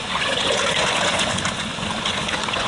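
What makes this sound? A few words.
water splashing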